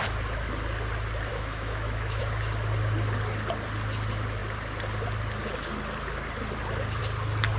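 Steady low rush of shallow river current flowing past, with a few faint ticks near the end.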